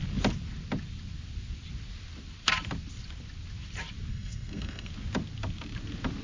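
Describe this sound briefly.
Low wind rumble on the microphone with scattered clicks and knocks from the kayak and fishing tackle.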